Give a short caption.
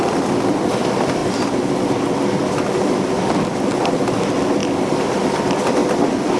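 A high-speed passenger ferry's engines drone steadily, heard from inside the cabin over the rush of water along the hull.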